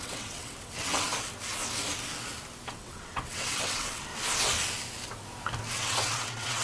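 Small paint roller rolling wet paint onto a wall panel: a soft rubbing hiss that swells and fades with each of a few long up-and-down passes.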